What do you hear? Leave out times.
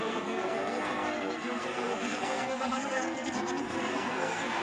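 Drift cars' engines revving hard, rising and falling over and over as the drivers work the throttle, with tyres squealing as the cars slide sideways.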